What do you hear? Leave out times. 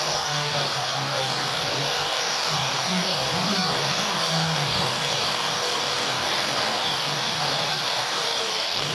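Table saw running steadily and cutting through a large sheet of board.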